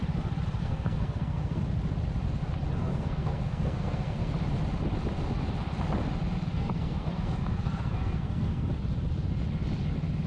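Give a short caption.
Steady low rumble of wind buffeting the microphone on a moving motorcycle, with the vehicle's running noise underneath.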